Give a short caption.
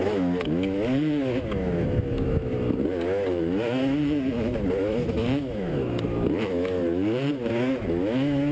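250 dirt bike engine being ridden hard, revving up and down repeatedly, heard from on the bike.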